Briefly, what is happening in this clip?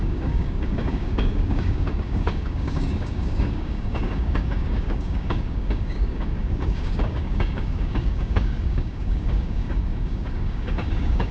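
Freight cars (tank cars and covered hoppers) rolling past close by: a steady low rumble with the clickety-clack of wheels passing over rail joints.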